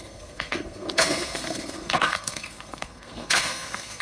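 Walnuts being beaten from a walnut tree with a long pole: an irregular run of sharp knocks and rustles as the pole strikes the branches and nuts clatter down onto the hard ground, the loudest about a second in and about three and a half seconds in.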